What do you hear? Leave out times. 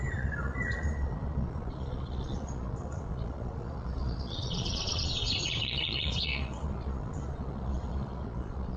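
Birds calling: short chirps and bursts of rapid trilling high up.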